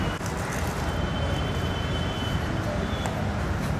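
Steady outdoor city ambience: a low, even rumble of distant traffic, with a faint thin high tone for a second or so after about a second in.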